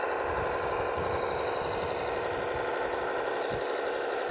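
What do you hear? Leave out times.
Radio-controlled model truck machinery running steadily: a constant mechanical whine made of several fixed tones, typical of a model's electric motor and hydraulic pump.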